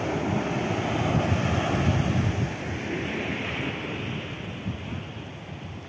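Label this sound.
sea surf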